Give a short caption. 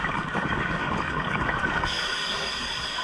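Scuba diver breathing through a regulator underwater.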